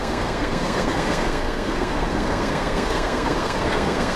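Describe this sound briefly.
Norfolk Southern freight train's cars passing at speed, steel wheels clattering over the rails.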